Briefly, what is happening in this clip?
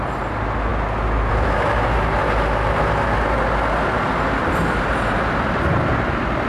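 Truck's diesel engine running steadily while its hydraulic tilt bed is raised into a loading ramp, with a few metallic clunks from the bed.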